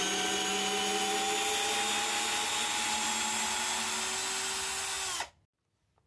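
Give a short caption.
Parkside PBSA 12 D4 12 V cordless drill driving a long screw into a wooden beam.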